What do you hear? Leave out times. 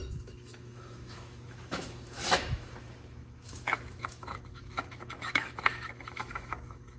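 Plastic filter cover being pressed and fitted by hand onto a Hydro-Gear ZT-3400 transaxle housing: scattered light clicks and knocks of plastic against the housing, with a few dull thumps.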